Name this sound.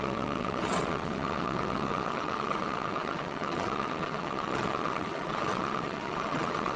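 electric motor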